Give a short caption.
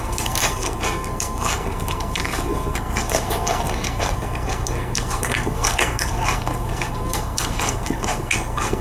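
Close-miked eating of ice cream cones: biting and chewing, with many small crunches and clicks from the wafer cone.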